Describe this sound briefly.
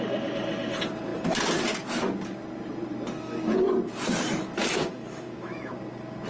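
CNC turning center with upper and lower tool turrets running, a steady mechanical hum with a faint whine.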